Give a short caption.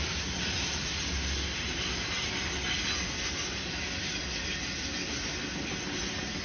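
Freight train of autorack cars rolling past on a curve: a steady rumble of steel wheels on rail, with faint wheel squeal.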